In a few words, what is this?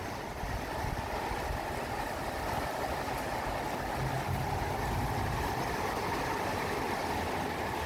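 rain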